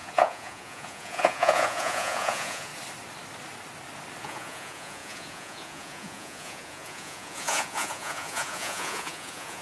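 Intermittent rustling and crackling of banana plants and leaves being handled and pushed through, with a sharp snap about half a second in and a burst of crackly rustling near the end, over a quiet outdoor background.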